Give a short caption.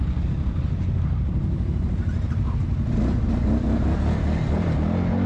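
ATV engines idling loud and close.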